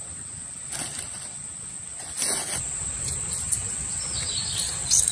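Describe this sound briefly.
A steady high-pitched insect drone.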